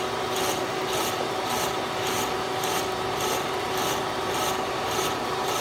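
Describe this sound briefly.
Brown & Sharpe 3A horizontal milling machine taking a roughing cut with a 4-inch helical slab milling cutter at about 100 RPM, shaving long chips off a block of Tyvar 88 plastic. The cutter makes a steady, evenly pulsing rasp over a steady hum from the machine.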